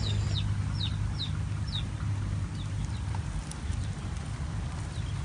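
Bird chirping: about six short, high, falling chirps in quick succession during the first two seconds, then a few fainter ones, over a faint low rumble.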